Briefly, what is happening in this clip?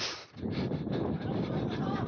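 Wind buffeting the microphone of a body-worn camera as the wearer runs.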